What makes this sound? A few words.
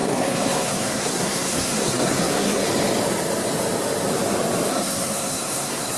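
balloon burner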